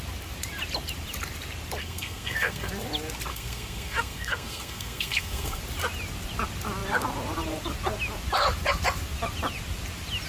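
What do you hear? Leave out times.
Hens and roosters clucking and calling, with a few louder squawks spread through, over a steady low rumble.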